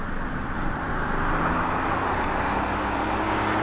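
Mercedes-Benz GLE 350d SUV with a six-cylinder diesel approaching, its tyre and road noise swelling steadily louder over a faint, even engine note.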